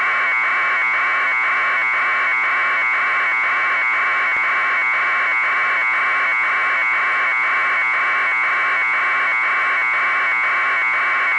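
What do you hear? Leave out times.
Steady buzzing noise with a fast, even pulsing, held at one level in a narrow mid-high band.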